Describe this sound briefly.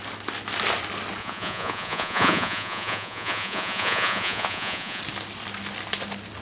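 Sack of grated cassava being folded, twisted and wrung by hand: irregular rustling and crinkling of the sack as the liquid is squeezed out of the pulp.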